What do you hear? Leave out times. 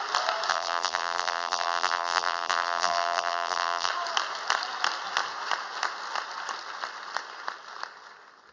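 A large audience applauding in a sustained ovation.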